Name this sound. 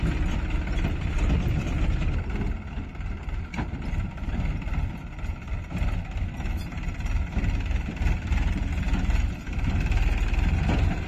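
tractor engine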